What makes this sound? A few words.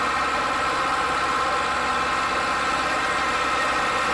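tractor engine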